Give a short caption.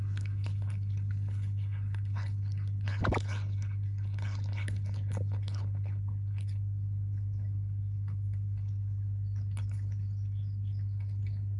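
Cats chewing and crunching treats, imitation crab stick and dried sardines (niboshi).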